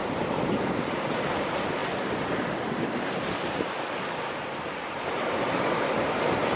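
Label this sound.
sea waves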